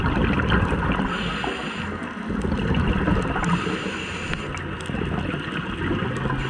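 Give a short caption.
Scuba diver breathing through a regulator underwater.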